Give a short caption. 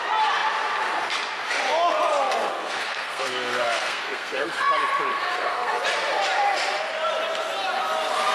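Spectators' voices talking and calling out at an ice hockey game, mixed with sharp knocks and slaps of sticks and pucks against the ice and boards.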